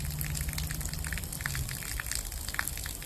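Garden hose water spraying out under thumb pressure and landing on a concrete driveway: a steady hiss and patter of water. A low steady hum runs underneath and stops about halfway.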